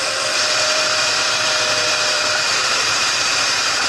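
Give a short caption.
Steady rush of air over a glider's canopy in flight, heard from inside the cockpit.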